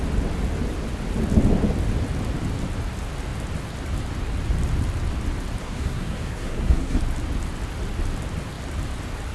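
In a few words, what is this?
thunderstorm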